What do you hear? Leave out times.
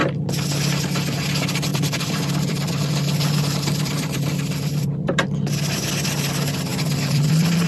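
Small bristle brush scrubbing wet, shampoo-lathered suede: a continuous scratchy brushing with a few brief breaks.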